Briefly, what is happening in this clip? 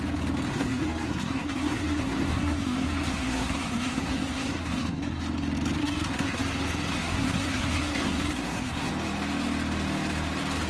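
Excavator engine running steadily.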